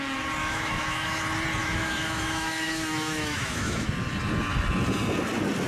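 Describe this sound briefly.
Snowmobile engines launching off the drag-race start line.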